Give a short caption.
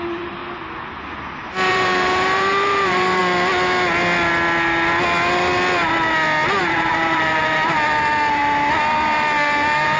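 Sport motorcycle engine running at high revs at speed, heard from onboard.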